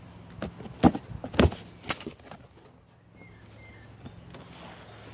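Cardboard box flaps and packing material being pulled and handled: a run of sharp crackles and scrapes in the first two and a half seconds, then quieter rustling.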